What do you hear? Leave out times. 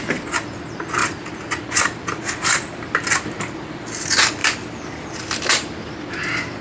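Knife cutting and scraping the thick brown skin off a piece of cassava root, giving irregular crisp cuts and scrapes with a few louder snaps.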